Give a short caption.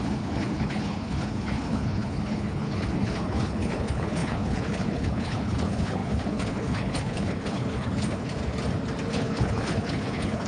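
Hitachi Zaxis 210 amphibious excavator travelling on its pontoon tracks: its diesel engine runs with a steady hum under a continuous clatter of the track links.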